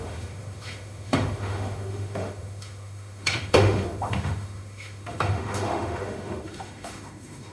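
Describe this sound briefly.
Dishes and pots being handled, with several sharp clatters and knocks and some scraping in between, over a steady low hum.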